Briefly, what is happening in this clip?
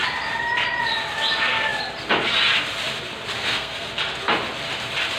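Plastic bags rustling and crackling in three sharp bursts as they are handled and shaken open.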